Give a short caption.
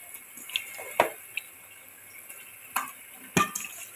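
Raw chicken pieces dropped by hand into thick masala gravy in a pressure cooker: a few scattered soft wet plops and light knocks.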